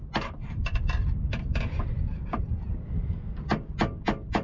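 Sharp metal-on-metal knocks as a pry bar works the mast's gooseneck fitting loose after its rivets were knocked out: scattered at first, then a quick run of about three knocks a second near the end.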